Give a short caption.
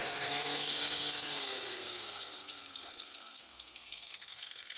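Power tool working rust off a steel claw hammer head: a steady motor whine under a harsh abrasive hiss.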